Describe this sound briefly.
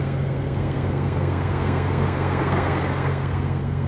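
Surf breaking and washing over a sandy beach.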